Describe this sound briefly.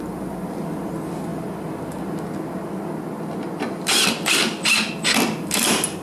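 Hand screwdriver driving screws into the plywood base of a bottle-cutter jig.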